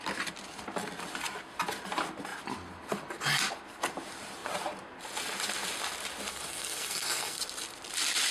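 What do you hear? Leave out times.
Cardboard packaging being handled: box flaps and an inner carton scraping and rustling.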